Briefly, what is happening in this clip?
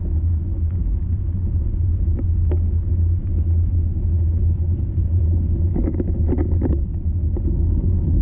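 Steady low rumble from riding a mountain bike on a gravel track: wind buffeting an action camera's microphone and knobby tyres rolling over the gravel.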